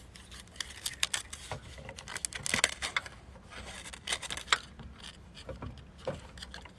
Sound effects > Other mechanisms, engines, machines
All sounds associated with a 35mm plastic microfilm scanner being loaded with microfilm, cranked, fast-forwarded and rewound. Actual research of vintage newspapers at a local library being performed for the recording.
light, reading